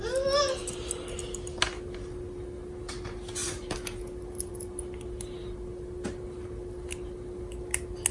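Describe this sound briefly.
Scattered small clicks and taps of a screwdriver and wire being worked into the screw terminal block of a small relay module board, with a steady hum underneath.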